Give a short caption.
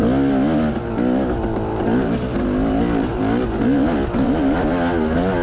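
Dirt bike engine revving up and down with the throttle as it rides a rocky single track.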